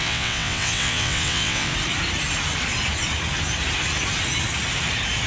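Steady, dense chatter of a large flock of birds perched in a tree, with a low rumble underneath.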